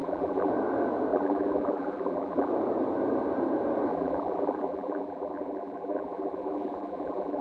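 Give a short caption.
Wind rushing over a cruise ship's deck at sea and buffeting the phone microphone, swelling and easing in slow gusts.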